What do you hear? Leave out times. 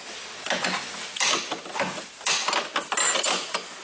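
Metal hand tools working on an Arctic Cat snowmobile's steering post and linkage: irregular metal clicks, clinks and ratchet-like clicking throughout.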